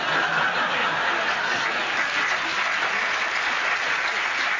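Audience applauding steadily after a fluffed line.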